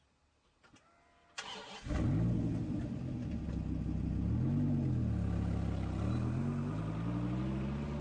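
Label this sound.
car engine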